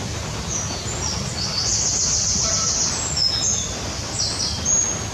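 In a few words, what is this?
bird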